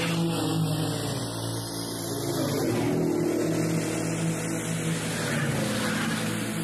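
Riding lawn mower engines running under load while cutting tall dry grass: a steady engine hum with a brief dip and rise in pitch about two and a half seconds in.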